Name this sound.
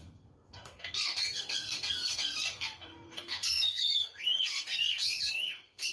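parakeet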